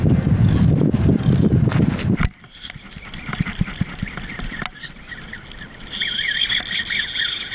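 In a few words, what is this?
wind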